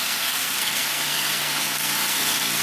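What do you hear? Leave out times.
Pork, potatoes, carrots and onion sizzling steadily as they are stir-fried in a pot and turned with wooden chopsticks.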